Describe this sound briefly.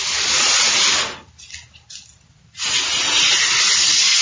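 Aerosol spray paint can spraying in long hisses.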